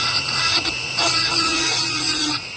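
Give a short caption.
A handheld rotary tool runs steadily on a small pipe fitting.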